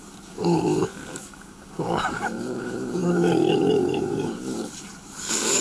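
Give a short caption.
Angry domestic cat growling and yowling in low, drawn-out, wavering bouts with short breaks, a hostile warning from a cornered cat.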